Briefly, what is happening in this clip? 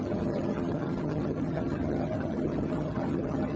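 Sumitomo SH250 excavator's diesel engine running steadily, heard from inside the operator's cab.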